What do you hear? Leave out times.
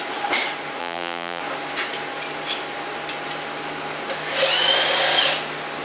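Metal clinks and knocks of hand tools and parts as a scooter is unbolted and stripped to its frame, over a steady hum.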